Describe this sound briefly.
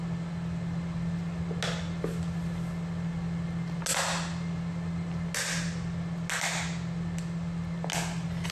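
A person drinking from a plastic bottle.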